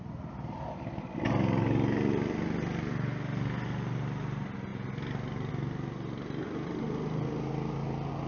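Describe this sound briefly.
An engine running steadily, with a low hum.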